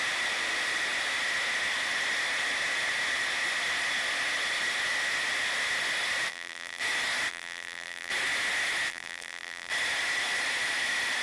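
Steady, loud rushing hiss with a high whistling tone from pressure escaping at a 5-inch gauge model steam locomotive, with no chuffing rhythm.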